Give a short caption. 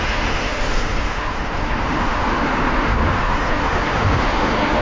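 Road traffic on a city street: cars passing steadily.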